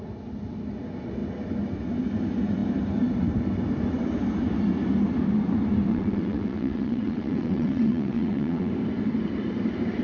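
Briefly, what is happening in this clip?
Electric passenger train passing close by, its wheels and carriages rumbling over the track.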